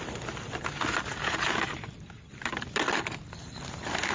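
Rummaging through discarded phones in litter: plastic bags and dry grass crinkling and rustling, with hard clicks of phone bodies knocking together. It comes in several short bursts, with a lull about two seconds in.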